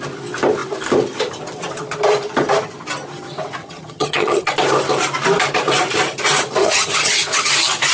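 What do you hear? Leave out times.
Metal shovels scraping and clanking on a concrete floor and plastered walls as rubble is cleared, with a broom sweeping.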